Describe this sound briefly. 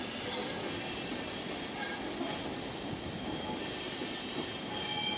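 Passenger train coaches passing, their wheels squealing on the rails in several high-pitched tones that shift and overlap, with occasional knocks from the running gear.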